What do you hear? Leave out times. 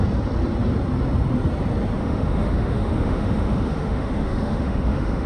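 Steady low outdoor rumble with no distinct events, of the kind left by distant traffic or wind.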